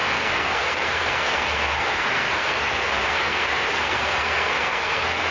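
Steady, even hiss of background noise, with no distinct sounds in it.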